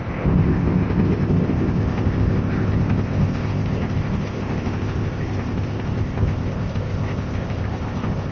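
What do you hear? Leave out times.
Kubota DC-105X combine harvester running steadily while harvesting rice: a continuous, loud, low engine hum with no change in pace.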